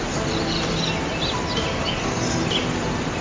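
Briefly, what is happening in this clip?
Small birds chirping in many quick, short calls over steady outdoor background noise.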